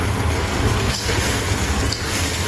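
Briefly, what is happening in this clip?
Steady low hum and hiss of stovetop cooking as shimeji mushrooms fry in a wok.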